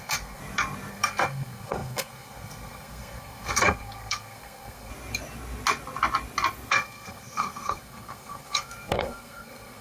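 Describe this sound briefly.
Irregular clicks, clinks and scrapes of a screwdriver, loose screws and metal and plastic parts being handled, as the copper induction coil of an opened induction cooktop is unscrewed and lifted out.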